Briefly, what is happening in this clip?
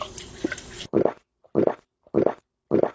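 A person gulping soda straight from a can.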